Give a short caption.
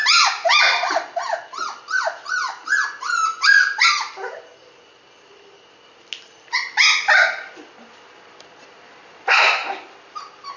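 Young puppies whimpering and yipping in clusters of short, high, pitch-bending calls, with a few sharper barks, separated by brief pauses.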